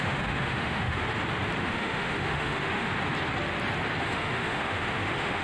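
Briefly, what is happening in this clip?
Steady rain falling on leaves and a wet paved path, a dense even hiss.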